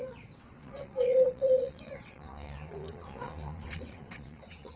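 Chickens calling: a few short, loud, low notes, one at the start and two in a row a little over a second in, over a steady run of high, falling chirps.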